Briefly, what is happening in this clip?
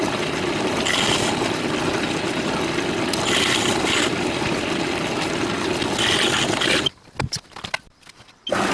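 A metal lathe running steadily, with repeated short scraping sounds of tool or abrasive against the spinning workpiece.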